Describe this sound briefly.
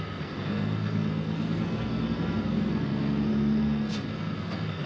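Semi truck's diesel engine pulling a heavy load at low speed.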